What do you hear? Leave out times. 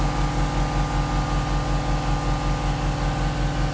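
Mahindra Blazo BS6 truck's turbo-diesel engine held at full revs on a stationary truck.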